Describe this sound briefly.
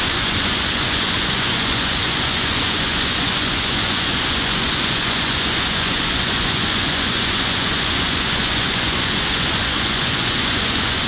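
Steady rush of a mountain stream pouring over a low concrete weir: an even, unbroken hiss of falling water.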